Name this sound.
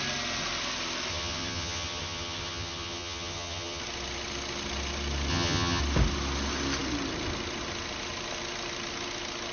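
car engine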